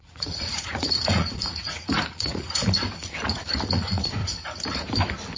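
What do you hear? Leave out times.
A Siberian Husky and a Shiba Inu play-fighting: short dog vocalizations mixed with scuffling and paws knocking on the floor, in uneven bursts.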